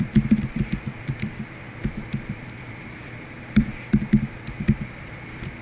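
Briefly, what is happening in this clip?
Typing on a computer keyboard: quick runs of keystroke clicks in three bursts with short pauses between them, over a faint steady hum.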